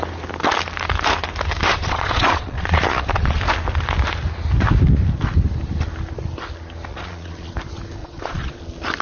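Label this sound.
footsteps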